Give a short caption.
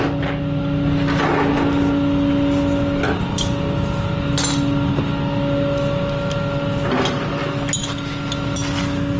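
Sharp metal clanks and rattles of tow-truck rigging being handled, repeated at uneven intervals over a steady hum that drops out now and then.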